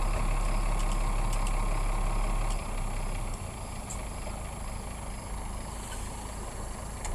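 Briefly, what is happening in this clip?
Heavy recovery truck's diesel engine running steadily under load while towing.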